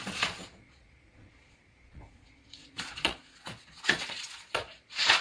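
Rustling and scuffing handling noise in short, irregular bursts, with a faint low hum briefly in the middle.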